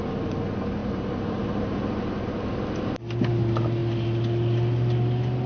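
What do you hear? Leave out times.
Car engine and road noise heard from inside the cabin while driving.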